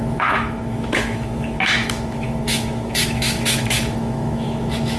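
Pump bottle of facial priming mist sprayed onto the face in several short hissing spritzes, the later ones in quick succession.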